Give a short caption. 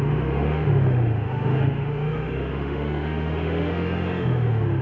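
Small underbone motorcycle engine running while being ridden, heard from the rider's seat over road noise.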